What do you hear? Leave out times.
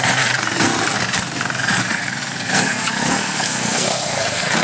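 Quad bike (ATV) engines running and revving off-road through brush.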